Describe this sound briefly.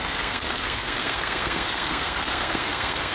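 Steady rain falling: an even hiss.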